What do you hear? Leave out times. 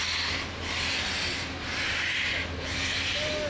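Southern Pacific 4449, a 4-8-4 steam locomotive, chuffing slowly as it starts its train.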